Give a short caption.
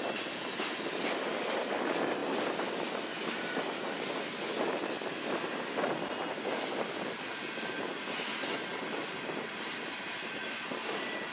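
Freight train of covered hopper cars rolling past, a steady rumble and clatter of steel wheels on the rails.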